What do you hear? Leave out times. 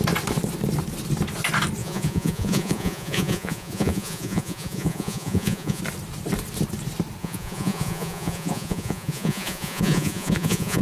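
Irregular small clicks and knocks from hands working at the terminals of a plastic ELCI breaker: a screwdriver turning terminal screws, with ring terminals and wires being handled against the housing.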